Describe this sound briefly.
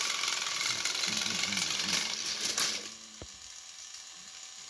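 Motorised Thomas & Friends toy train engines running on plastic track.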